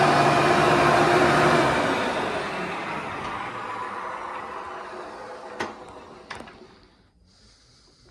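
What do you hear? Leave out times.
1994 Hoover Encore upright vacuum cleaner running steadily.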